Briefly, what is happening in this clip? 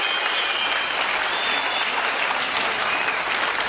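Outdoor crowd applauding steadily.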